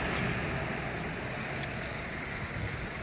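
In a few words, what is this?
wind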